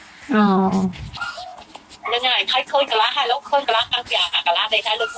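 A woman talking in Khmer.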